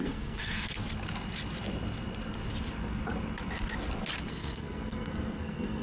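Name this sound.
mobility scooter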